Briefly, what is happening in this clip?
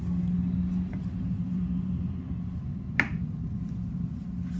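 Small surgical instruments and gauze handled by gloved hands during a scalp cyst excision.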